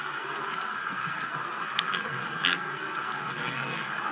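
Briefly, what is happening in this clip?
Steady muffled hiss of water noise picked up by an underwater camera in its housing.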